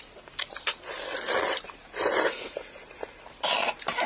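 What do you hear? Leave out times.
Instant noodles being slurped up from a tray in a series of short noisy sucks.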